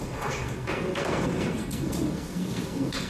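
Scattered knocks and rustles of people handling things at a meeting table, the loudest a sharp knock about a second in.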